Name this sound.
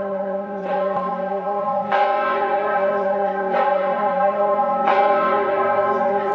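church bell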